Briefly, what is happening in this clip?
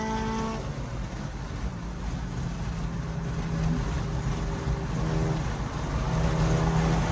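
Car engine and exhaust droning at highway speed with road noise, heard from inside a car.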